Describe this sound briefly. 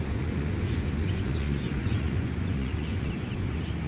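Outdoor park ambience: a steady low rumble with many short bird chirps scattered over it.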